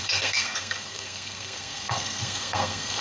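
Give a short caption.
A wooden spoon stirs a filling of shrimp, chicken, mushrooms and sliced olives frying in a pan, over a steady sizzle.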